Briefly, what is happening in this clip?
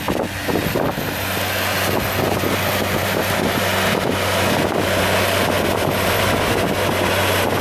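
Case IH Puma tractor's diesel engine pulling a plough, running steadily under load.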